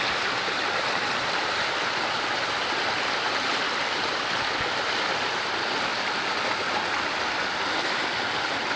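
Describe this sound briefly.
Shallow river running over rocks, a steady rush of water.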